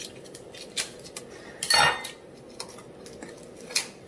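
Dishware clinking: one sharp clink of a dinner plate about two seconds in, with a few faint clicks before and after.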